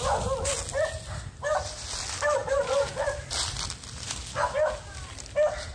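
A dog yapping in quick runs of short, high barks, several a second, with short pauses between the runs.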